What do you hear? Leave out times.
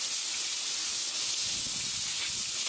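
Water hissing into steam on a hot, freshly poured bar in its mould as a garden hose sprays it to quench it. The hiss is steady.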